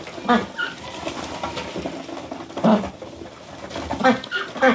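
White domestic ducks giving a few short, low calls while they feed, with two calls close together near the end.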